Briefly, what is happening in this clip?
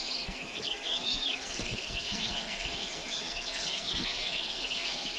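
Many small songbirds chirping and twittering at once, a dense overlapping chorus of short, quick high notes that never lets up.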